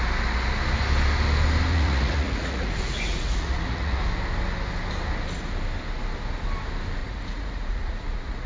龜山區公西里, Taoyuan City - Outside the hospital
Outside the hospital
Sony PCM D50+ Soundman OKM II
Guishan District, Taoyuan City, Taiwan, 4 July 2012, ~08:00